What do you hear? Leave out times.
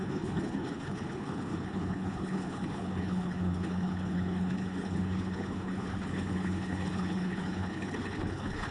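Kubota combine harvester's diesel engine running steadily under a constant mechanical drone, its low hum wavering slightly.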